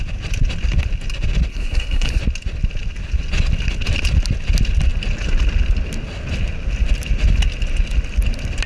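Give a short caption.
Downhill mountain bike rattling and clattering over a rough dirt trail at speed, with a constant low rumble from wind and trail buffeting and many small knocks as the bike hits bumps.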